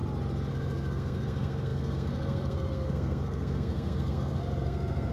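Helicopter engine and rotor running steadily and loudly inside the cabin on takeoff, a constant low drone with a dense rumble beneath.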